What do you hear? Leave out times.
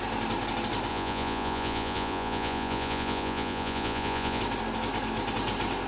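Gas Gas 125cc two-stroke motorcycle engine idling steadily.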